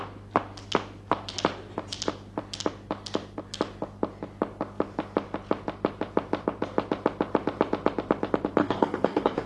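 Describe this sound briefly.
Flamenco zapateado.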